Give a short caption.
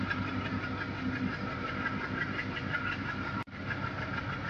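Passenger train running steadily along the line, the continuous rumble and rattle of its wheels on the rails heard from aboard the moving train.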